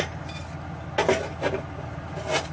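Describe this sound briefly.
Thin sheet-steel computer case panel and a steel square clanking and scraping as they are moved and set against each other, in several short clattering bursts.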